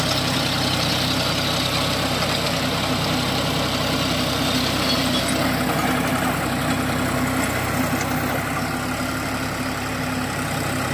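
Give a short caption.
John Deere tractor's diesel engine running steadily under load while the rear-mounted GreenSystem rotavator churns through dry soil.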